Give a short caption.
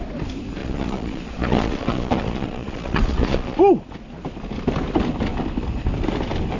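Mountain bike riding fast down a loose dirt forest trail: tyres on dirt and the bike rattling and knocking over roots and bumps.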